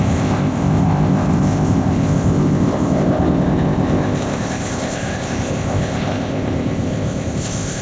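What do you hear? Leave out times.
Norfolk Southern double-stack intermodal freight train passing close at speed: a steady, loud rumble and clatter of steel wheels on rail. A chord of steady tones.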